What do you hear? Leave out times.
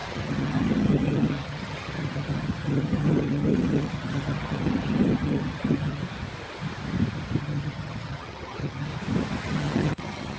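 Small Gulf of Mexico waves washing onto a flat sandy beach, with wind buffeting the microphone in irregular gusts.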